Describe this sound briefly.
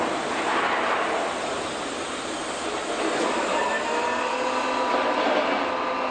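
Budapest HÉV suburban electric train, built by LEW Hennigsdorf, coming to a stop and standing at the platform.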